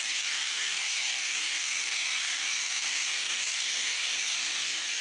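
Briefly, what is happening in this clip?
TOMIX N-gauge model train running on its track: a steady, high hissing running noise.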